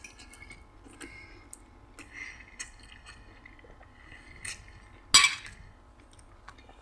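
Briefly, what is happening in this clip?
Fork clinking and scraping against a glass bowl as spaghetti is twirled, between quiet chewing.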